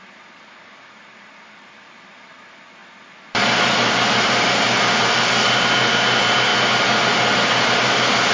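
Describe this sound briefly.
Belt grinder running with a forged steel axe head pressed against the belt, a steady grinding whir.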